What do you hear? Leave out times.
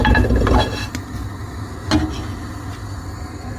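Frying pan knocking against a gas stove's metal grate as it is moved.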